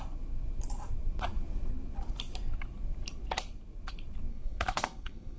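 Computer keyboard and mouse clicks, sparse and irregular, as text is copied, pasted and typed, over a steady low hum.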